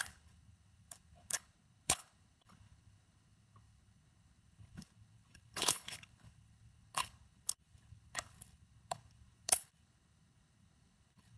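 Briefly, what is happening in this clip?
Glossy red slime being poked and squeezed by fingers, giving off irregular sharp pops and clicks as air pockets burst.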